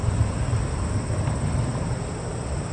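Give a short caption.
Steady low rumble of a Norfolk Southern freight train rolling past, with crickets chirping steadily in the background.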